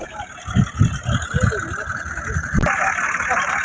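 Tractor engine running at low revs, with uneven low pulses and faint voices in the background. A sharp knock right at the start is the loudest sound.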